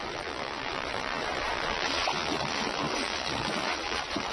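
Fast river water rushing steadily over rocks.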